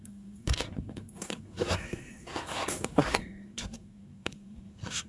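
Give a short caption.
Irregular scuffs, rustles and clicks of handling.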